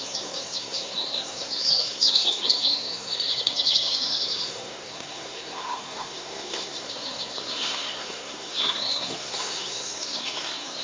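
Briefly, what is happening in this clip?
Woodland birdsong: several small birds singing and calling, with chirps and fast trills over a faint steady hiss.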